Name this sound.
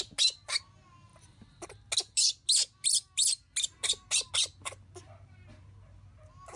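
chirping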